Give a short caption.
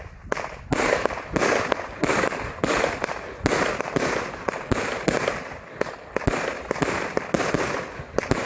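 Superior Fireworks 'Great Strobe' consumer cake firing its 49 shots from 25 mm tubes.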